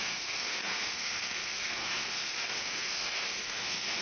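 Factory floor noise: a steady hiss with faint irregular clatter, and one sharp click about a second in.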